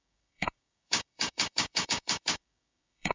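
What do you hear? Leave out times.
Computer keyboard and mouse clicks.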